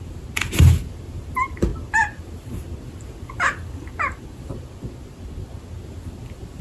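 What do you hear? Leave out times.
A domestic cat giving several short, clipped meows.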